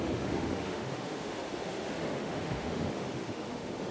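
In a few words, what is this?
wind and surf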